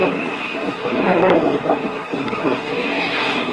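John Deere 9R-series four-wheel-drive tractor engine running steadily under load while pulling a chisel plow through the soil, with a steady high whine over the engine drone.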